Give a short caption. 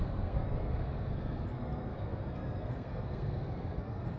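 Steady low rushing noise of flowing creek water, mixed with wind buffeting the microphone.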